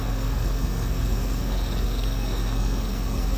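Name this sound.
insects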